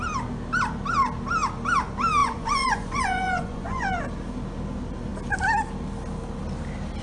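German shorthaired pointer puppy whining: a quick run of about ten short, high whines over the first four seconds, each falling in pitch, then one more brief whine a couple of seconds later.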